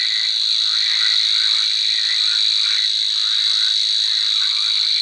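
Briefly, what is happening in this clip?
Savi's warbler reeling: three long, steady, high-pitched trills.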